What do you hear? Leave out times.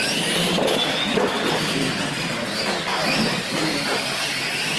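Radio-controlled monster trucks racing on a concrete floor: their electric motors and gears whine, rising and falling in pitch with the throttle. A few sharp knocks come as a truck hits and lands off a ramp.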